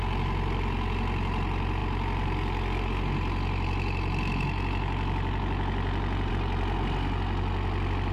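Mahindra Yuvo Tech+ 585 4WD tractor's diesel engine running steadily under load, pulling a five-tine cultivator through the soil: a loud, even hum with a strong low tone.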